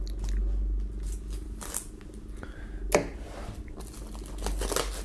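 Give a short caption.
Plastic shrink-wrap film slit with a knife and peeled off a boxed hardcover book, crinkling and rustling in irregular bursts.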